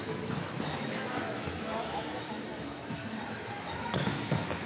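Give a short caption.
Futsal ball being kicked and bouncing on a hardwood gym floor, the hits echoing in the hall, with sneakers squeaking and indistinct shouts from players and spectators.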